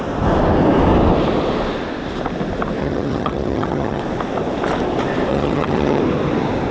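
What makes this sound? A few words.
surf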